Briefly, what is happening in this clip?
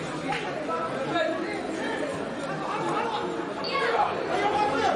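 Many overlapping voices of spectators chattering and calling out at once, with no single voice standing clear.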